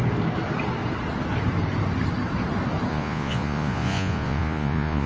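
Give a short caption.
Steady street traffic noise, cars passing by, with a few faint clicks.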